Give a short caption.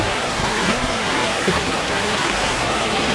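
Whitewater of the River Greta, running at 1.8 m on the gauge, rushing steadily and loudly close to the microphone, with some low buffeting from wind or water on it.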